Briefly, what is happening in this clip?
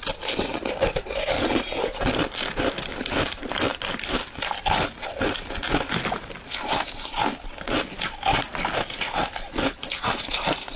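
Close-up crunching of shaved ice: a metal spoon scraping and scooping through a bowl of shaved ice and ice cubes, and mouthfuls of ice being bitten and chewed, a dense run of crackly clicks.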